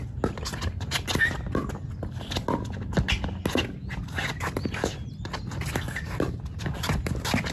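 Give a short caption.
Pickleball paddles hitting a plastic pickleball back and forth in a doubles rally.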